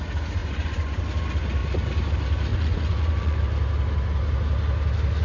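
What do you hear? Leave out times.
Diesel-electric locomotives hauling covered hopper cars past close by.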